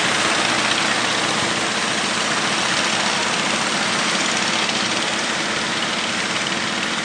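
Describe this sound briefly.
Surf washing and breaking, with the steady hum of fishing boats' motors running as the outrigger boats head out through the waves.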